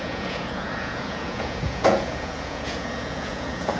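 Steady mechanical hum in the background, with two knocks of a knife on a plastic cutting board: one about halfway through and a smaller one near the end.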